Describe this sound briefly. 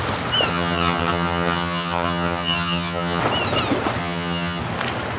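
Outdoor ambience: a steady noisy wash with short high chirps recurring in pairs.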